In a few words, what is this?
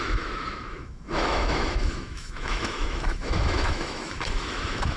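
breathing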